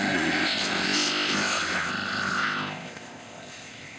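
Motocross dirt bike engines revving up and down as they race around the track, the pitch rising and falling with the throttle. The sound is loudest for the first three seconds or so, then fades as the bikes move away.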